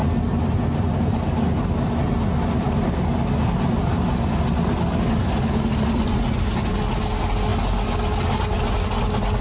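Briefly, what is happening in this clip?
An engine running.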